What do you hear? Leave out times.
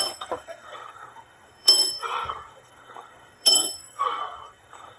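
Dutch Sallander wall clock striking on its bell.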